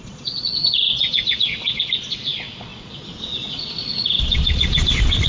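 Songbird chirping in quick trills, two runs of rapid high chirps with a short pause between them. A low rumble swells in near the end.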